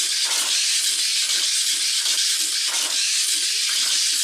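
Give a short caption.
A self-built Mini 4WD with a brushless motor at 50% output runs laps on a plastic track.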